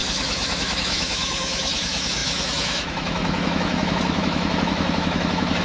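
Engine-driven, shop-built circular sawmill ripping a hardwood slab: a loud, dense cutting noise from the blade in the wood over the steady running engine. About two and a half seconds in, the cutting noise stops suddenly as the piece clears the blade, leaving the engine and the freely spinning blade running with a steady, fast-pulsing hum.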